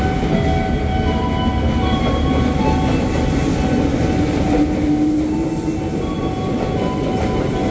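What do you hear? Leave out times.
Ex-JR 205 series KRL electric commuter train running out of the station, its motor hum rising in pitch as it gathers speed.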